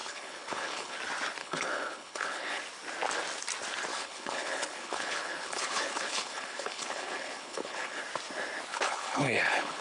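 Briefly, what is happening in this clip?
Footsteps of a hiker walking down a rocky dirt trail: irregular crunches and scuffs of boots on stone, grit and forest litter.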